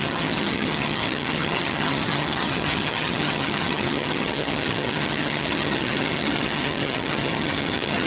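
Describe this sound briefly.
Freight train of open-top coal hopper cars rolling steadily past at close range: a continuous noise of steel wheels running on the rails.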